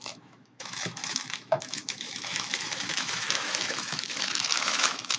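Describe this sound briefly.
Clear plastic wrapping around a plush toy crinkling as the toy is handled and pulled from a box.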